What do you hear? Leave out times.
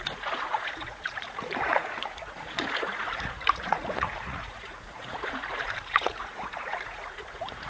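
Kayak paddle strokes in calm water.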